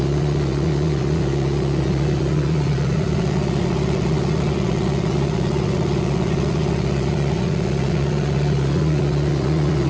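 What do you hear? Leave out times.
North American Harvard's Pratt & Whitney R-1340 Wasp radial engine and propeller droning steadily in flight, heard from inside the cockpit.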